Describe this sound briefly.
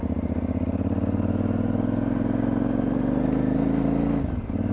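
KTM 950 Adventure's V-twin engine running under way, its pitch climbing as the throttle is held open.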